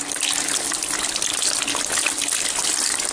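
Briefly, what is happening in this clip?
Liquid dripping and spattering.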